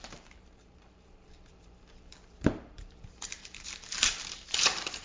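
Foil wrapper of a Contenders football card pack being torn open and crinkled in the hands, in bursts at the start and again in the last couple of seconds, with a single thump about two and a half seconds in.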